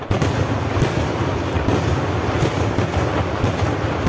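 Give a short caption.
Kerala temple-festival fireworks (vedikettu) going off as a loud, dense barrage of rapid bangs that run together almost without pause.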